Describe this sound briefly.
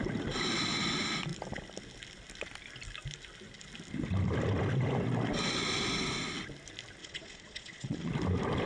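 Scuba diver breathing through a regulator underwater.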